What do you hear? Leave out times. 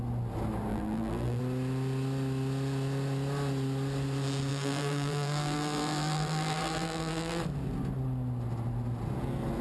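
Race car's engine heard from inside the cockpit, running hard at high revs.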